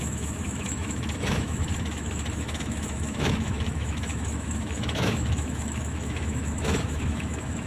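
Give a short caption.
Hino diesel engine running steadily under way, heard from inside the cab.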